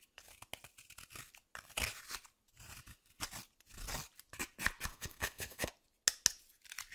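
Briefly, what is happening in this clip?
A zipper on a silicone strawberry-shaped coin purse being pulled open.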